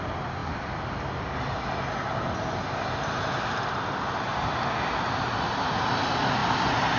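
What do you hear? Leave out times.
Jet airliner engine noise.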